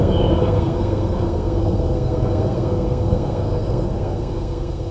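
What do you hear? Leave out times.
Factory machine tools cutting metal gun parts, running with a steady drone and hum over a low rumble.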